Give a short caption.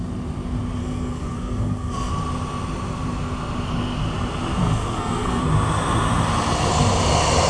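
Film sound-design rumble: a low, steady rumbling noise that swells gradually louder and fuller.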